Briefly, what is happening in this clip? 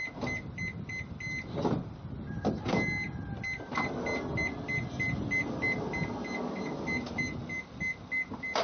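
Toyota Alphard power sliding door: handle clicks.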